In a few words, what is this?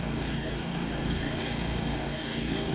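tractor engine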